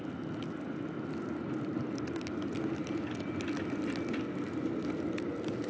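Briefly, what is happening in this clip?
A Helsinki city tram approaching on snowy tracks.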